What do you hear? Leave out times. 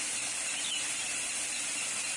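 Steady rush of water flowing over and between the stone blocks of a dam, with a few faint short high chirps over it.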